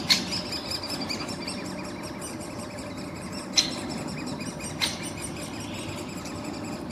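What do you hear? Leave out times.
Great spotted woodpecker nestlings begging from inside the nest hole in a continuous, fast, high chatter.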